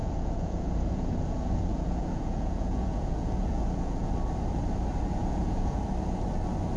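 Steady low road rumble and wind noise of a Subaru Forester driving at highway speed, heard from the moving car.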